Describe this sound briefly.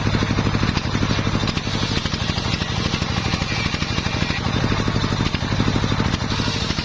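Engine-driven homemade circular saw bench running steadily while its large blade rips waru (sea hibiscus) wood into boards, engine running under the hiss of the blade in the wood.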